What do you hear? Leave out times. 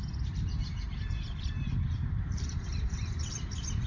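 Small birds chirping in short runs of quick falling notes over a loud, uneven low rumble.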